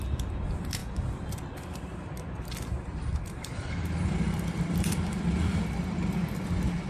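A few light clicks and taps of the DJI Mini 4 Pro's plastic body and arms being handled, over a steady low background rumble.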